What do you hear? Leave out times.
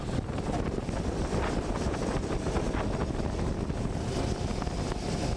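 Go-kart engine running hard on track, its note shifting up and down with the throttle, under loud wind rushing over the onboard camera microphone.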